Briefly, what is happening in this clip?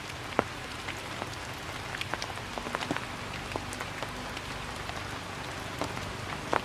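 Steady rain falling on a leafy tree.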